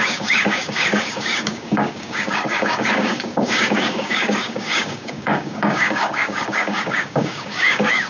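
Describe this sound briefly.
The edge of a clear acrylic sheet is rubbed back and forth on a cloth with polishing paste, making a continuous rasping, scratchy rub with short squeaks. A few sharp clicks are scattered through it.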